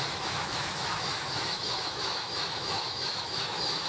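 Shinkansen bullet train passing close by at high speed just out of a tunnel: a steady rushing noise with a high hiss, pulsing faintly as the cars go by.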